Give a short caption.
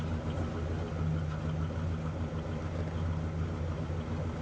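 1960 Chrysler 300F's 413 cubic-inch cross-ram V8, fed by two four-barrel carburetors, idling steadily and smoothly, heard from behind at the exhaust outlets.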